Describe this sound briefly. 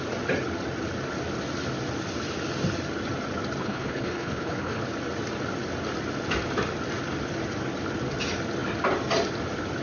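Kitchen sounds.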